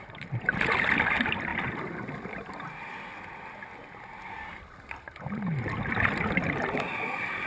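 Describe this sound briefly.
Scuba diver breathing through a regulator underwater.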